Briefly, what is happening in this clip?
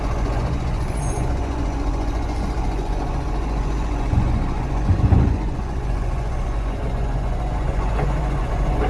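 Side-loading garbage truck's engine running steadily while its automated arm lifts and empties wheelie bins, with three loud clunks well apart.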